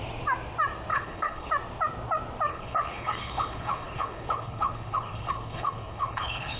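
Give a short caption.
Wild turkeys calling.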